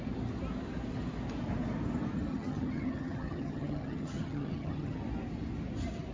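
Steel looping roller coaster train running on its track, a steady low rumble, with voices of people around.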